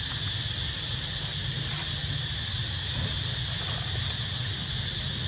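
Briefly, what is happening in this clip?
Steady, unbroken insect chorus, a high continuous drone with no breaks, over a low steady rumble.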